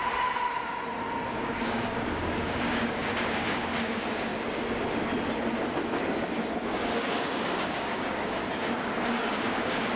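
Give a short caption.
Diesel freight locomotive passing at speed.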